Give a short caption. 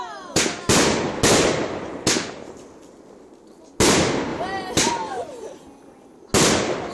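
Consumer fireworks going off one after another.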